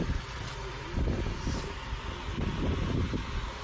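Cloth rustling and flapping as folded dress fabric is pulled out and shaken open, with irregular soft thumps over a steady background noise.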